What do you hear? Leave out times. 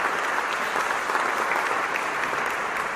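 Audience applause.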